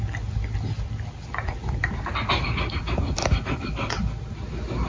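Four-month-old Bernese mountain dog puppy panting softly while licking a face, with scattered faint clicks of its tongue and mouth; all very quiet.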